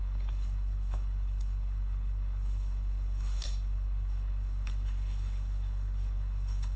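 Steady low hum with a few faint clicks from a marker and a sheet of paper being handled on a desk, and one sharper click about three and a half seconds in.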